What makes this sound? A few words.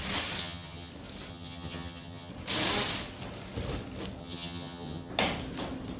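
plastic bag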